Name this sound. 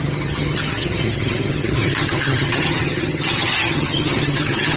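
engine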